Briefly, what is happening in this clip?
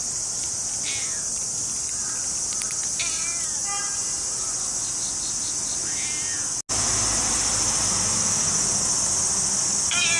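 Cats eating dry cat food, with a few meows.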